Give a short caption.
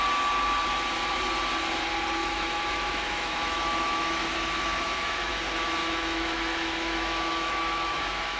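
iRobot Roomba 580 robot vacuum running across a parquet floor: a steady whir from its vacuum motor and brushes, with a few steady whining tones over it.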